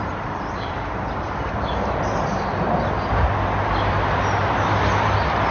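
Steady outdoor background noise with faint, scattered high bird chirps; a low hum comes in about halfway through.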